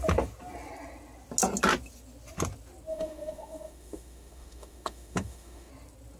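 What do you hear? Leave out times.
Small hand-tool handling sounds: a screwdriver and the hammer drill's hard plastic housing clicking and rattling as the drill is worked apart.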